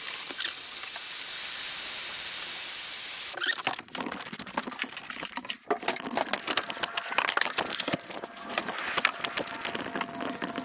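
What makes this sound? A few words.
running water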